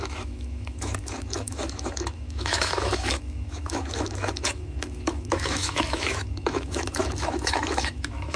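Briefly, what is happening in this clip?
Spoon stirring and scraping a thick paste of instant finger-millet porridge mix and water in a ceramic bowl, with many irregular sharp clinks and scrapes against the bowl.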